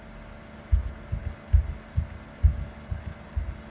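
About eight soft, low thumps, irregularly spaced about half a second apart, starting about a second in, over a faint steady hum: knocks carried through the desk to the microphone while someone works at a computer.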